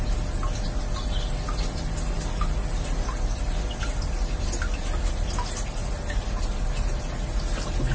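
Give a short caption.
Small drips and light splashes of water as hands and a plastic basket move in a shallow pond, with scattered faint clicks, over a steady low hum.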